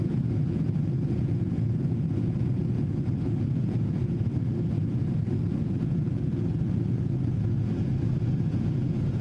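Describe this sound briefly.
Steady, loud cabin drone of a Boeing 777-300ER in flight, heard from a window seat: the GE90 engines and the airflow over the fuselage blend into an even, low rushing noise.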